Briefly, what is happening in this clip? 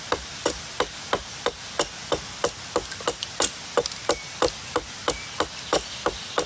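Hatchet chopping into a large, weathered log, hewing its top flat: sharp single strikes into the wood.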